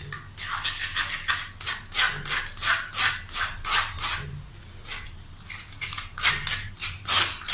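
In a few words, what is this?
strainer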